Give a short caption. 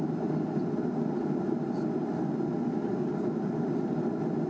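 Steady in-flight cabin noise of an Airbus A300-600R: a constant deep drone of jet engines and airflow past the fuselage, heard from a window seat, with no change in pitch or level.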